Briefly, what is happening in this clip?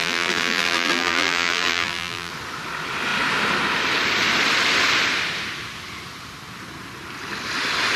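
Waves washing onto a shore.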